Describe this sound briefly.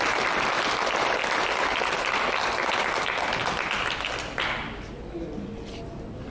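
Audience applauding.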